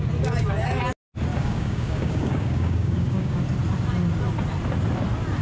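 Voices chatting for about a second, then an abrupt cut to a steady low rumble of street traffic with faint voices in the background.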